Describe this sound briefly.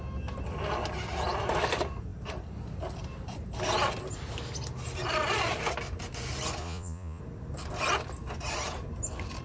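RC4WD Toyota Hilux scale RC crawler climbing over rocks and gravel, its small electric motor and gears whirring in stop-and-start bursts as it crawls, with tyres scrabbling on stone.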